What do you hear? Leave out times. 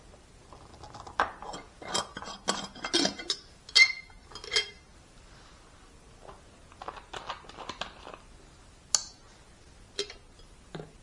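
Water poured from a plastic bottle into a glass mason-jar mug, amid repeated clinks and knocks of glass, bottle and lid as the jar is handled.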